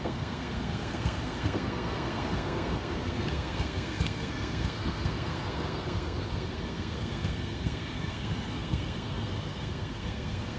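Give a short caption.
Avanti West Coast Class 390 Pendolino electric train passing slowly at the platform edge.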